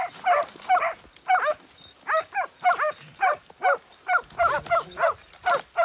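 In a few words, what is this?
dog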